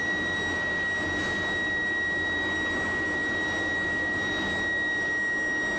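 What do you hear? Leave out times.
Steady industrial din of steel mill machinery at a reheating furnace's billet roller table, with a constant high whine running over a low hum.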